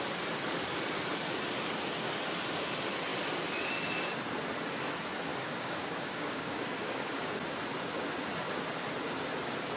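Water from a shallow mountain stream and small waterfall rushing over rocks, a steady, even rush close to the microphone.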